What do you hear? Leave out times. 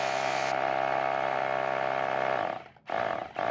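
Ralli Wolf 2-26 hammer drill, newly fitted with a replacement armature, test-run under its trigger.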